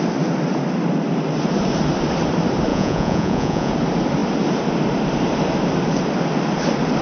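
Steady rush of surf breaking on the beach in a rough sea, with wind noise on the microphone.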